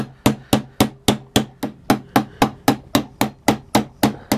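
Hammer tapping steadily on metal, on pliers gripping a steel rod on a toy robot arm's gearbox frame: about four quick, even taps a second.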